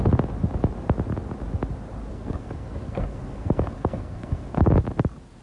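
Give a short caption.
Snowplow truck pushing snow with its blade.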